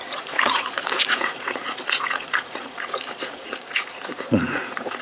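A person chewing a mouthful of chewy teriyaki-grilled squid leg, with irregular mouth clicks throughout. A brief low hum comes about four and a half seconds in.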